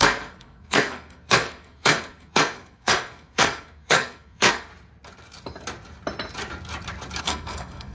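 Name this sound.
TV smashing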